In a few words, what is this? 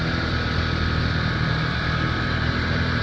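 engine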